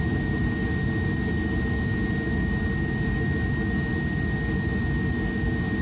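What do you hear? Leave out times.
Furnace running steadily through its heat cycle, a constant low roar with a steady high whine above it, heard muffled through a closed louvered closet door.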